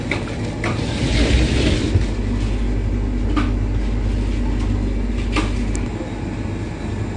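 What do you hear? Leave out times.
Steady low hum of supermarket refrigerated display cases and ventilation.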